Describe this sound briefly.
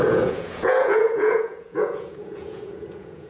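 Pit bull growling over a raw whole fish it is eating.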